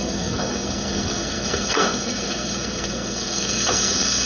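Butter sizzling and foaming as it melts in a hot nonstick frying pan, a steady hiss with a few faint pops and one sharper click about two seconds in. The sizzle gets a little louder near the end.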